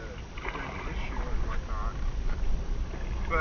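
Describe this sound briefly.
Indistinct voices of people talking in an inflatable raft, over a steady low wind rumble on the microphone.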